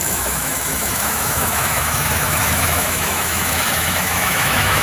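HO-scale Bachmann GP18 model diesel locomotive with a Mehano all-wheel-drive mechanism running on the track: a steady whir of its small motor and gears with the wheels rolling on the rails, growing slightly louder as it gathers speed.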